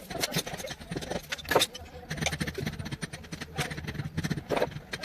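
White plastic water pipe being handled and pushed into a wall chase: scattered light clicks and scrapes over a low background hum.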